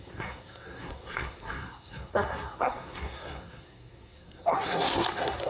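Animal cries: a few short calls, two sharper ones a little over two seconds in, then a louder, longer bout of cries near the end.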